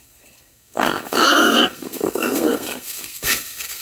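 Blue-and-gold macaw giving a raspy play growl while wrestling: one loud growl starts about a second in, followed by a shorter, fainter one.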